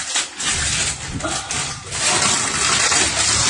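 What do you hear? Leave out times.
Christmas wrapping paper being torn and crumpled off a gift.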